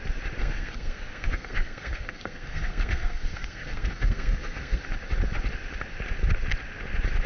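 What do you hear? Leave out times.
Mountain bike descending a dirt forest singletrack, heard from a handlebar-mounted camera: a steady rush of tyres and wind buffeting, with irregular knocks and rattles as the bike jolts over bumps.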